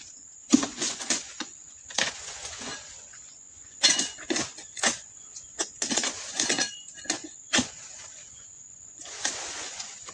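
Oil palm harvesting chisel (dodos) on a long pole chopping into the frond bases of an oil palm: a string of sharp chops and knocks at uneven intervals. A steady high insect buzz runs underneath.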